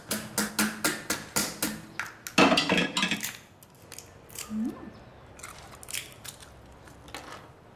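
Wild walnuts being cracked with a metal hammer on a chair seat: a quick run of sharp knocks at about three a second, then a louder burst of crunching blows in the middle, and a few scattered knocks near the end.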